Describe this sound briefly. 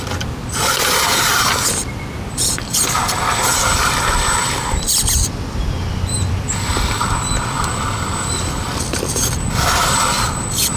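Electric RC rock crawler creeping over rocks in stop-start bursts: its motor and gear reduction unit whine as the throttle is worked, with the tyres scraping and a few sharp clicks on the stone.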